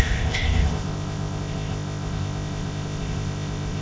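Steady electrical mains hum from the sound system: a low buzz with a stack of even overtones that holds unchanged throughout.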